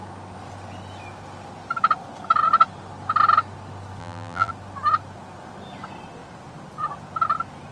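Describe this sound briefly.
Wild turkeys calling in several runs of short, evenly spaced notes.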